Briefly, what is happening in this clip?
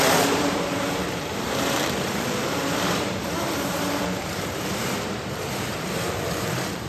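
Several demolition derby cars' engines running hard and revving up and down together, with tyres spinning on the dirt. The sound echoes around an indoor arena.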